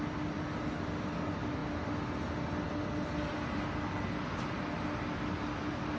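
Loose-fibre belt dryer running: a loud, steady machine noise with a constant low hum.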